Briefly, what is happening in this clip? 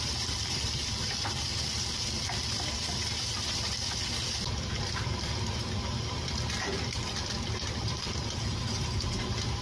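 Ground meat, hot dogs and carrots sizzling in a frying pan, with scattered clicks of a wooden spatula against the pan.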